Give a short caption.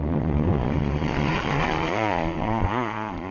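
Enduro motorcycles racing past one after another, their engines revving hard with the pitch climbing and dropping through throttle and gear changes.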